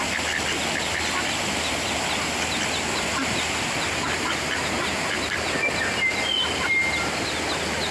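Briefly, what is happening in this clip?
Mallard ducks with ducklings calling.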